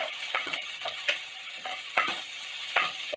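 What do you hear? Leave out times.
Chopped onions sizzling in hot oil in a granite-coated pan while a steel spoon stirs them.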